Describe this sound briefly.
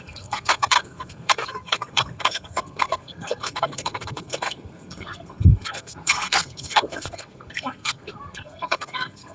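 Irregular clicks and taps of a wooden crib's frame and its fittings being handled and worked on by hand.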